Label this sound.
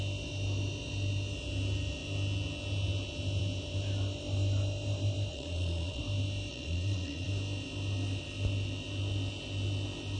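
hum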